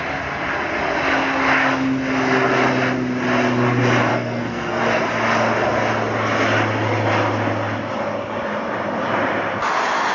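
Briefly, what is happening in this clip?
Antonov An-140 twin turboprop running at high power, a steady propeller drone whose pitch drifts slowly lower.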